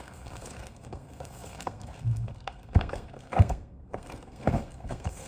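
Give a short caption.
Plastic courier mailer bag crinkling and crackling in irregular bursts as it is handled and torn open.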